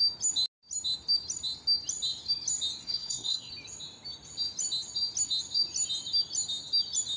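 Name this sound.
bird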